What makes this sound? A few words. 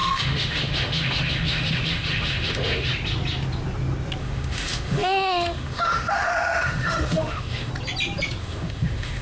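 rooster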